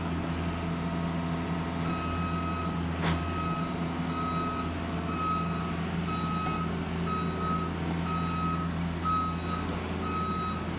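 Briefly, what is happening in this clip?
Mustang 1650 compact track loader's engine running steadily.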